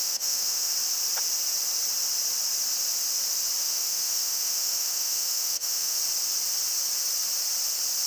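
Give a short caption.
A steady, high-pitched chorus of insects, unbroken and even in level, with a few faint clicks.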